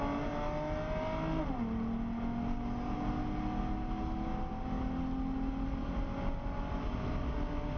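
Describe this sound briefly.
Car engine heard from inside a moving car.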